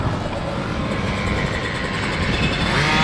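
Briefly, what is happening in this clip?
Dirt bike engine working the throttle on a motocross track.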